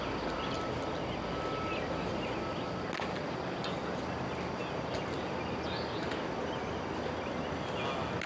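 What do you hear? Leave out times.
Baseballs popping sharply into a catcher's mitt.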